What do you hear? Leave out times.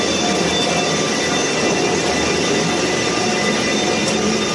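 Small amusement-ride train rolling along its track: a steady running noise of wheels and cars in motion.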